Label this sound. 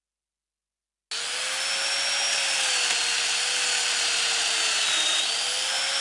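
domino joiner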